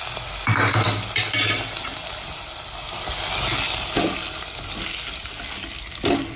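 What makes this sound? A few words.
sizzling ghee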